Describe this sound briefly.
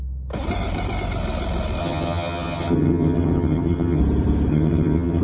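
Mercury inline-six two-stroke outboard, carburetted, being started: it fires briefly, drops out.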